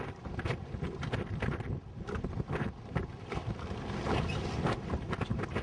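Wind buffeting the microphone in uneven gusts, over the rush and slap of choppy water.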